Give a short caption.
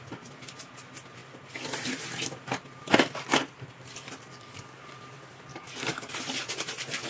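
Kitchen tap running in spells into a stainless steel sink as dishes are rinsed by hand, with several sharp clatters and clinks of dishes and cookware being handled and set in the drying rack.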